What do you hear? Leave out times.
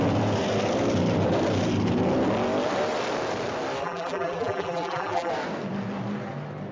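NASCAR stock car's V8 revving hard with the rear tyres spinning and squealing in a burnout as the car pulls away.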